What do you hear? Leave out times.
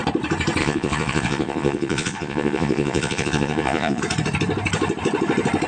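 A Pro-Quip 18 hp gasoline engine (ZS Power) running steadily at an even speed.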